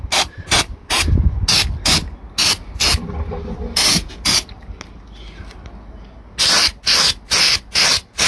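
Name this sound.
spray paint can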